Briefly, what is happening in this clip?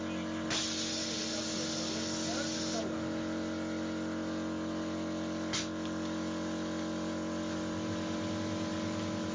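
Thermocol plate making machine running with a steady hum of several fixed tones.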